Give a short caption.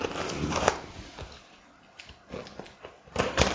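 Packing tape on a cardboard box being slit open with a small blade, in about four short scraping, ripping strokes with pauses between.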